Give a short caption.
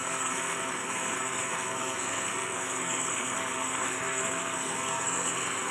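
Multy JG30 forage chopper driven by its small engine, running steadily at speed. A few times there is a short surge of harsher, louder noise as bundles of grass stalks are fed in and cut.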